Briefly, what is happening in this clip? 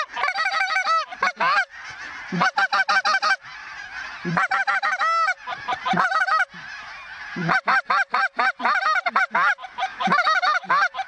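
Goose calls blown hard and fast at close range: a loud, unbroken run of short honks and clucks, one after another, calling to a large flock of geese overhead.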